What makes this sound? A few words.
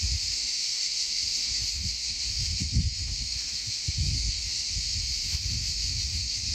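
insects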